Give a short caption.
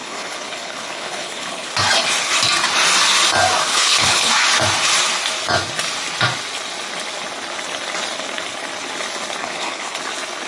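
A metal spatula scrapes and stirs a mushroom stir-fry in a stainless-steel wok over a steady sizzle, in two spells of rapid strokes with quieter simmering between them.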